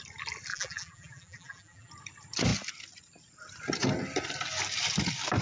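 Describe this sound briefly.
Water sloshing and dripping as a gill net and fish are handled in a wooden boat.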